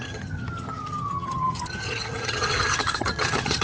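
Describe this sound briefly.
A siren wailing in a repeating cycle: the pitch rises quickly, holds.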